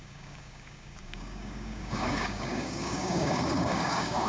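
A 4x4's engine revving under load, getting louder from about a second in. From about two seconds in a rough rush of tyre noise builds up over it.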